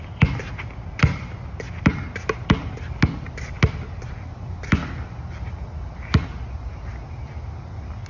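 Basketball bouncing on a hard outdoor court: about eight sharp, unevenly spaced bounces, the last about six seconds in.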